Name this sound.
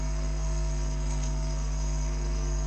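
computer mouse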